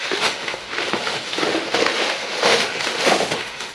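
Crinkling and rustling of a padded mailing envelope being handled and reached into as its contents are pulled out.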